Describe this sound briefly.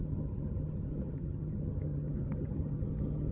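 Steady low road and engine rumble heard from inside a moving car's cabin.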